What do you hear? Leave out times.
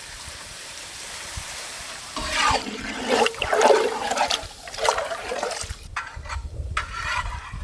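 Water poured into a hot pan of frying vegetables: a steady rushing pour that slowly gets louder.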